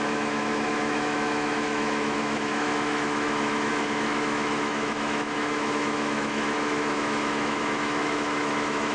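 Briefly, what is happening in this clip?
Motorboat engine running steadily under way, a constant drone over the rush of water and wind.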